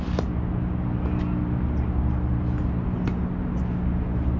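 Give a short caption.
Tennis racquets striking the ball in a rally: sharp pops.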